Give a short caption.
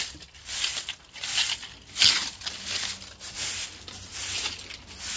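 Straw broom sweeping dry mango leaves across a concrete floor.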